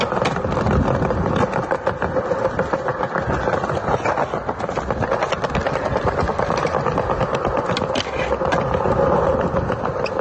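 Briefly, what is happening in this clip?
Skateboard wheels rolling over a concrete skate plaza: a steady rolling rumble dotted with many quick clicks.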